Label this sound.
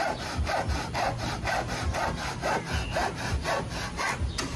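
handsaw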